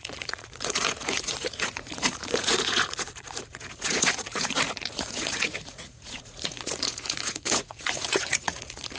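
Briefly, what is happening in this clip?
Hands squeezing and stretching slime, giving a dense run of irregular small crackles and pops.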